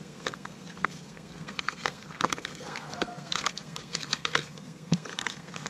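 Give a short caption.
Plastic water bottle crinkling and crackling in irregular bursts as several puppies chew and tug at it.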